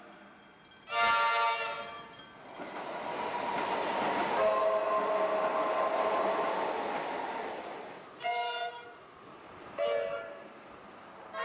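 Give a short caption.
RVB three-chime horns on Comeng suburban electric trains sounding a series of short toots and longer blasts, with the running noise of approaching trains in between.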